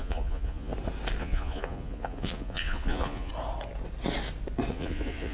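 Close-up mouth sounds of a person eating soft strawberry cream cake: wet lip smacks and chewing with scattered small clicks, and a louder smack a little over four seconds in as a forkful goes into the mouth.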